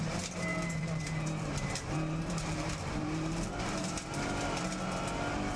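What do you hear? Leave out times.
Opel rally car's engine heard from inside the cabin, running hard on a gravel stage, its pitch repeatedly dropping and climbing again as the driver shifts and lifts. Steady tyre and gravel noise runs underneath.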